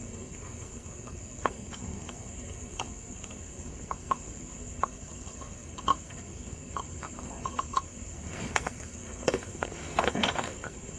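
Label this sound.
soldering iron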